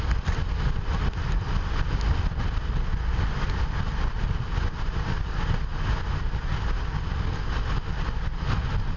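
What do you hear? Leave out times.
Typhoon-force wind buffeting the microphone with a steady low rumble, over the noise of heavy surf breaking on rocks.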